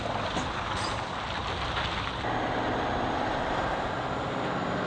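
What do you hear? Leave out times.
Tatra 815 army trucks driving past, their diesel engines running steadily.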